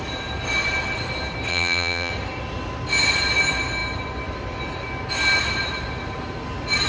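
Portable line boring machine cutting a bore: a steady low drone from the drive, with a high-pitched squeal from the boring tool that flares up every second or two.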